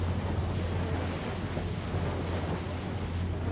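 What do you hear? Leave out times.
Wind buffeting the microphone over the rush of water alongside a boat under way.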